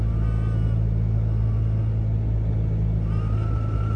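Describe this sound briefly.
Cessna 172's engine droning at low power inside the cabin.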